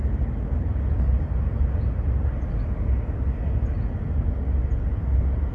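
Steady outdoor background noise: a low, unsteady rumble with a hiss above it and a few faint, short high chirps.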